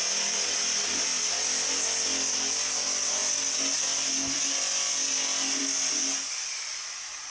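Electric angle grinder running steadily as it trims the burrs off the edge of a plastic-drum canoe. About six and a half seconds in it is switched off and winds down, its whine falling in pitch as the disc slows.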